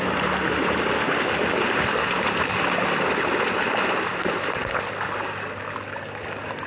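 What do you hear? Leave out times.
Water splashing and churning as large cachama thrash inside a seine net drawn tight in shallow pond water, with sharp slaps scattered through.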